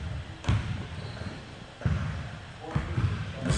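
A basketball dribbled on an indoor court floor: a few separate bounces, heard from the 1v1 game video being played.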